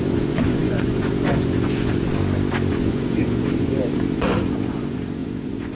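A steady low hum made of several even tones, broken by three sharp knocks, the loudest about four seconds in; it fades out at the end.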